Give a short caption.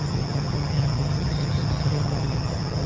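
Steady, unbroken chorus of crickets trilling, with a low steady rumble underneath.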